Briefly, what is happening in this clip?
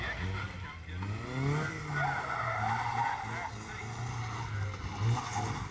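Competition car on an autotest course, its engine revving up and down repeatedly through tight manoeuvres, with tyres skidding and squealing.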